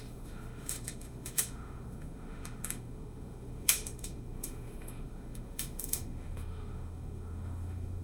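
Snow crab leg shell being cracked and worked apart by hand, with scattered sharp clicks and crackles as the meat is pushed out of the shell. A steady low hum lies underneath and grows louder near the end.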